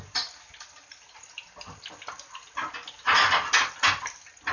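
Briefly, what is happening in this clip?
Breaded chicken fingers and scrambled-egg strips deep-frying in a pan of hot oil: a steady hissing sizzle.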